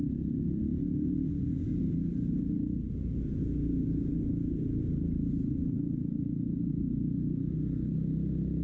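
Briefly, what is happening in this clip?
Yamaha MT-15's single-cylinder engine running steadily at riding speed, heard from the bike with heavy wind rumble on the microphone.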